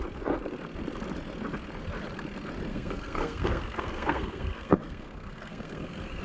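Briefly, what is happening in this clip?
Electric mountain bike riding down a rough dirt and stone singletrack: tyres rolling and crunching over the ground, with frequent knocks and rattles from the bike over bumps.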